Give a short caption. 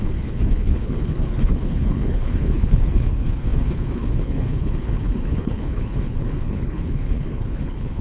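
Riding noise from a Kawasaki Versys 650 motorcycle at road speed.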